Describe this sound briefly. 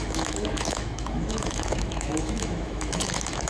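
Clear plastic wrapper around a bread bun crinkling as it is handled and squeezed, with quick irregular crackles throughout.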